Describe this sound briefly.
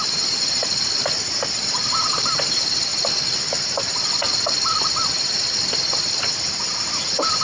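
Red junglefowl clucking in quick runs of short clucks.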